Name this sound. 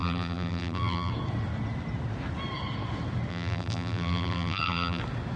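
gull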